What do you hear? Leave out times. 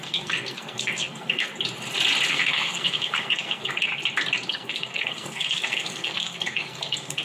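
Raw potato fries deep-frying in hot cooking oil, a dense sizzling crackle.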